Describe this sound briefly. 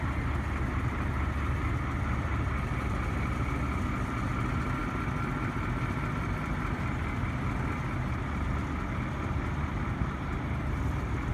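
Diesel engine of a Ford C-series E-One fire truck running steadily at low speed.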